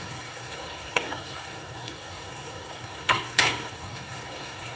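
Onion paste and ground spices frying in oil in a nonstick pan: a steady sizzle, with a light tap about a second in and two sharp knocks in quick succession a little past the middle.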